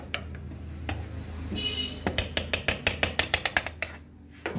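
A spoon beating eggs in a bowl, clinking against the side: a few single taps, then a quick run of about eight taps a second in the middle, and one more clink near the end, over a steady low hum.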